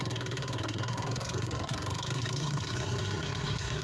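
Old diesel farm tractor engine running without a silencer while driving along: a loud, steady, rapid exhaust chatter of even firing pulses.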